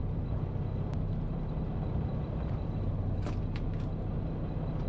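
Fishing boat's engine running steadily, a low even drone. A few faint ticks come in its second half.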